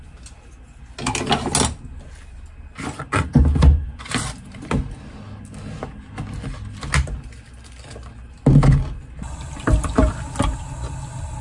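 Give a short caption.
Marinated LA galbi (beef short ribs) cooking in its marinade in a frying pan: a steady hiss, with tongs clicking and tapping against the pan.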